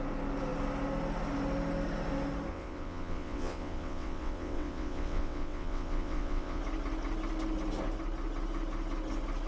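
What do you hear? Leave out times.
Ford 550 backhoe's diesel engine running.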